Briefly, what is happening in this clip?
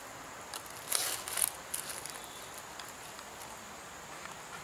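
Ripe jackfruit being pulled apart by hand: scattered soft rustling and tearing of the fruit's pulp, with a few short clicks, over a faint steady outdoor hiss.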